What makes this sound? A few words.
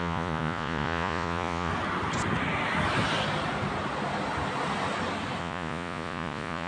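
traffic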